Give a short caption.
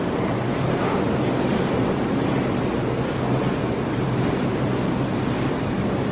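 New York City Subway train pulling into the station and slowing to a stop, a steady loud rumble with a constant low hum from the cars.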